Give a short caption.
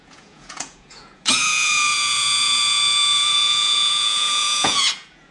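Electric motor of a Yamaha 9.9 hp outboard's hydraulic power-tilt unit whining as it drives the ram and swings the tilt bracket.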